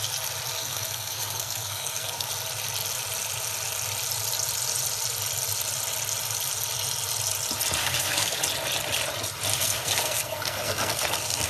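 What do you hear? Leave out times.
Kitchen tap running into a stainless steel bowl of sliced bok choy while a hand tosses and rinses the wet leaves, giving irregular splashes over the steady flow.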